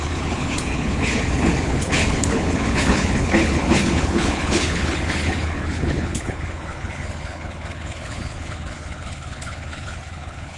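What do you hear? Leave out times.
CC 201 diesel-electric locomotive running light past at shunting speed.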